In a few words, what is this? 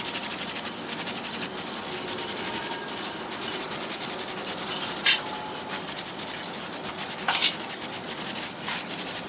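spray can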